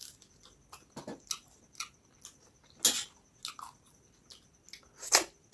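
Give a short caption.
Close-up eating sounds of a man eating fish curry and rice with his fingers.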